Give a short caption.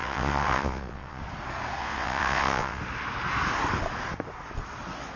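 Road traffic noise.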